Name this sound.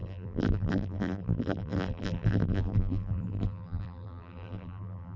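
camera handling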